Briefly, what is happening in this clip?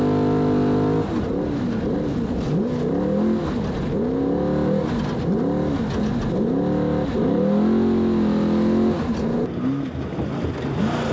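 Trophy truck engine revving hard on a dirt course, its pitch climbing and dropping again and again through the gears.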